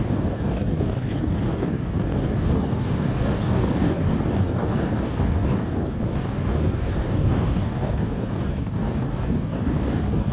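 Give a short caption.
Steady rumble of a car driving, dominated by wind buffeting the microphone together with road noise.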